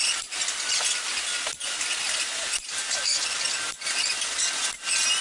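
Five sharp clicks about a second apart as air rifle pellets are fired into a card target.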